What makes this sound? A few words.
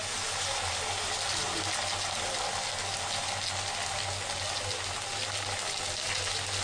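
frying food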